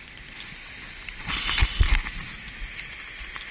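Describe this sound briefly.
Surf breaking and washing over coastal rocks, with wind buffeting the microphone in a low rumble.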